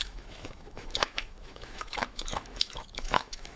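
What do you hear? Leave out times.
Crunching and chewing of seasoned chicken bones, the gristly cartilage on them bitten through in many sharp, irregular crunches.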